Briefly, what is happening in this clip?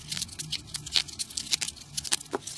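Folded paper units of a 3D origami model rustling and crackling as they are handled and slotted into one another, in a dense run of quick, dry crackles and clicks.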